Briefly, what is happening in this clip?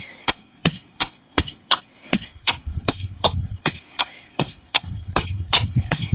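Hand hammer striking a steel chisel on a stone slab.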